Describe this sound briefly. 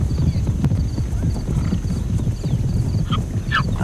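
Zebra calling.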